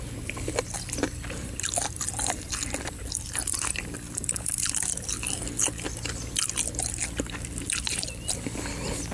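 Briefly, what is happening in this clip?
A person chewing and crunching a mouthful of fresh raw herbs and vegetables eaten with rice noodles and green curry, close to the microphone. Irregular crisp crunches and mouth clicks come one after another throughout.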